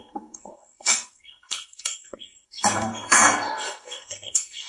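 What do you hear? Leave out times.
Close-miked eating: wet chewing and lip smacking with crunchy bites of cucumber.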